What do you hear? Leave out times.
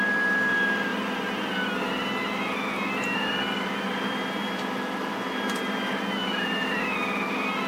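CNC pen plotter's stepper motors whining as the pen draws a circle. Two whining tones slide up and down and cross each other as the axes speed up and slow down along the curve, over a steady hum.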